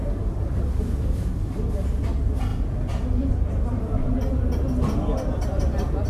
Ruhr-Universität Bochum, Bochum, Deutschland - uni-center bochum
uni-center bochum
6 September 2014, 13:43